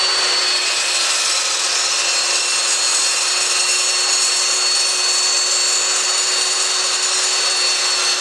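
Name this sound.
chop saw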